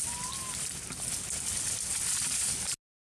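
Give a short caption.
Dry leaf litter crackling and rustling as macaques shift and forage in the undergrowth.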